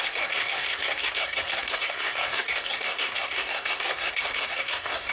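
Ice cubes rattling inside a Boston cocktail shaker as it is shaken hard to chill and mix a cocktail: a fast, steady clatter of ice against the tin that stops abruptly near the end.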